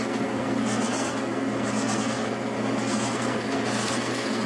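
Clausing metal lathe running at 450 RPM, its spindle driving a pull gear planetary speed reducer held by a stop rod in its 4.5-to-1 gear reduction, the output turning at about 100 RPM. A steady machine hum, with a hiss that swells about once a second.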